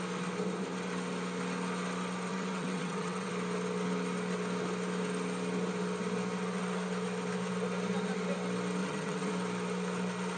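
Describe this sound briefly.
Kubota SR-J5 combine harvester's diesel engine and machinery running at a steady speed, with a constant hum, while it unloads grain through its auger.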